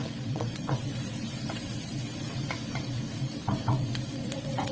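Chicken gizzards sautéing in oil with garlic and onion in a stainless steel wok, a steady sizzle, while a wooden spatula stirs them and knocks against the pan with scattered sharp clicks, several close together near the end.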